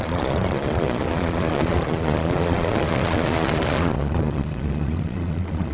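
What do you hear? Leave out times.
Vintage Harley-Davidson chopper engines running.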